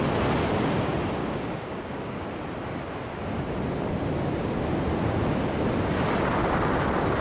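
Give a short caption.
Ocean surf.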